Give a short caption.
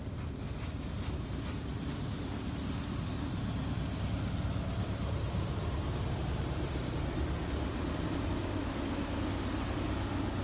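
Loaded coal train passing: a steady low rumble of hopper-car wheels on the rails and a Norfolk Southern diesel locomotive's engine.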